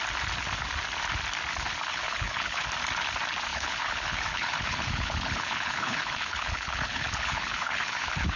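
Battered chicken pieces deep-frying in hot oil, giving a steady crackling sizzle. Irregular low rumbles lie underneath, with a louder low thump near the end.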